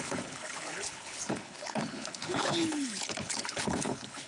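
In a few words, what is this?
kayak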